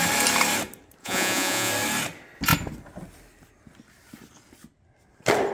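Cordless ratchet running in two bursts of about a second each, spinning off the last nut that holds the engine to its wooden shipping board. A sharp knock follows, and a short louder clatter near the end.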